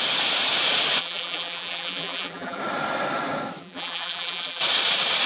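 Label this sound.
blowing through straw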